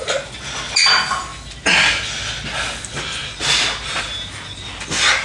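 A person's forceful huffing breaths and grunts: four or five separate bursts about a second apart, with a sharp loud one a little over half a second in.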